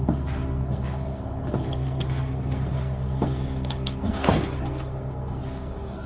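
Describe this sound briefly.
Low, steady drone with a few scattered soft knocks and creaks.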